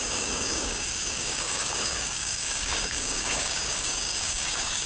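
Night insect chorus of crickets and cicadas: a steady high-pitched hiss made of several held tones, with a few faint clicks now and then.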